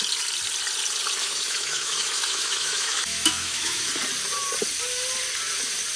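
Pre-boiled beef pieces sizzling steadily as they fry in hot oil in a wide pan, with three sharp clicks of a utensil against the pan partway through.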